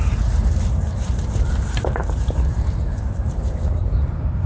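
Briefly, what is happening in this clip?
Soft crumbling and rustling of potting soil being rubbed and shaken off a chilli plant's root ball by hand, over a steady low rumble.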